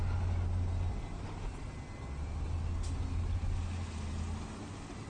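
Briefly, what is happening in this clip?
Heavy diesel engines of dump trucks and a bulldozer running, a deep low rumble that swells and eases again and again.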